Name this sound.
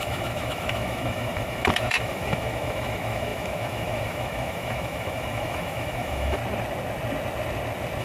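phone handling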